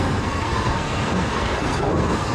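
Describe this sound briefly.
Steam locomotive.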